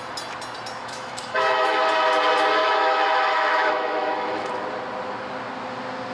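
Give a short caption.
Approaching freight locomotive's air horn sounding the grade-crossing signal.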